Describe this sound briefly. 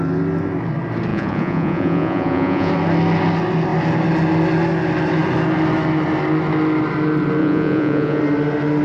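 Racing hydroplane's engine running at speed across water.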